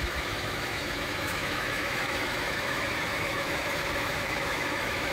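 A steady mechanical hum with a constant hiss, like a motor running at an even speed.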